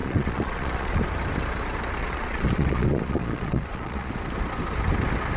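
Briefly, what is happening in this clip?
Distant vintage tractor engines running, mixed with wind buffeting the microphone in irregular low gusts.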